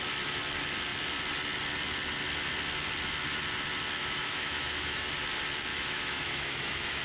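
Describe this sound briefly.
Paramotor engine and propeller running steadily in flight, mixed with wind hiss.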